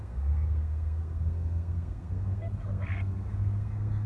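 Ducks on a pond calling with short quacks, including a brief harsher quack about three seconds in, over a steady low hum that starts about half a second in.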